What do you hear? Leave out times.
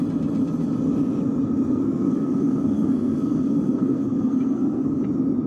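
Gas burner firing steadily into a homemade gas-canister furnace, the flame swirling inside the chamber as the furnace warms up.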